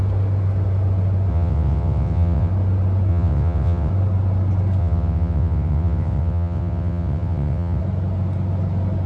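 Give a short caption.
1970 Volkswagen Type 2 single-cab pickup's air-cooled flat-four engine, with road noise, heard from inside the cab while cruising at a steady speed.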